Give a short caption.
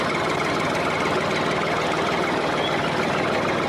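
Tractor engine running steadily.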